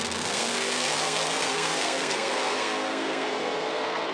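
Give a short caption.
Race car engine revving.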